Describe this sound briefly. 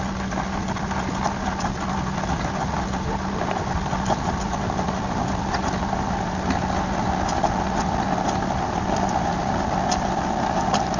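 Wooden spatula scraping and tapping around a small saucepan of sweet bean paste on a portable gas stove, over a steady low hum.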